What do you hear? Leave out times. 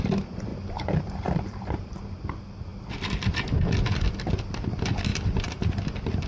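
An English cream golden retriever eating dry kibble from a plastic slow-feeder bowl: irregular crunching and chomping, with kibble and teeth clicking against the plastic.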